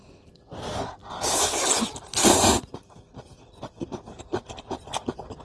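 A person slurping rice noodles in two loud sucking rushes between about one and three seconds in, then chewing with many small wet clicks.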